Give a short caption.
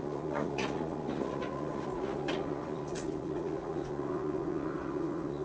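A steady low hum with faint sustained tones above it, broken by a handful of light clicks and knocks.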